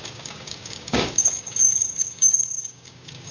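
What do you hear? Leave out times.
Heavy meat cleaver chopping a roast chicken on a wooden chopping block, making sharp single chops.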